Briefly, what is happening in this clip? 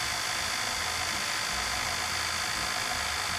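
KitchenAid stand mixer's motor running steadily, driving a pasta roller attachment as a sheet of dough is fed through the rollers.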